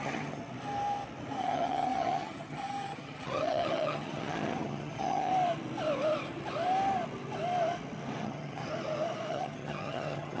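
CNC flatbed fabric-cutting machine's drive motors whining as the gantry and cutting head move, the pitch rising and falling with each speed-up and slow-down and the whine starting and stopping every second or so.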